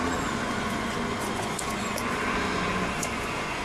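Steady low hum of motor vehicle engine noise, with a few faint clicks.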